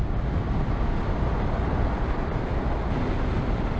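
A touring motorcycle riding at road speed: a steady low rumble of wind rush, engine and tyre noise on the bike-mounted microphone.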